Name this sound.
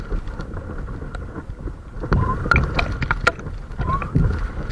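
paddling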